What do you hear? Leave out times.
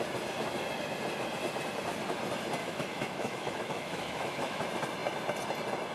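Freight train of open gondola wagons rolling past close by, its wheels clattering steadily over the rails.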